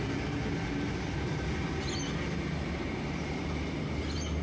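Double-deck Sydney Trains Tangara electric train running past along the platform, its wheels rumbling steadily on the rails. A low electric hum grows stronger about four seconds in as another train approaches. Two brief high chirps come through, one about two seconds in and one near the end.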